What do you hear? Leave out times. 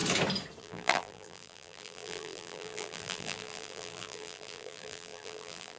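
Hands handling a water heater's gas control valve and its plastic packaging: plastic crinkling and small clicks and knocks.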